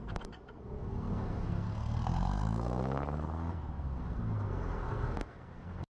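Yamaha NMAX scooter's single-cylinder engine pulling away while riding: its pitch rises steadily for about a second and a half, then holds, over wind and road noise. The sound cuts out abruptly for a moment just before the end.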